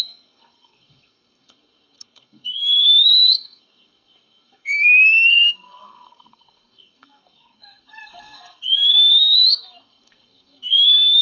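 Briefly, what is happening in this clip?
Male oriental magpie-robin giving its typical calling whistle to a rival.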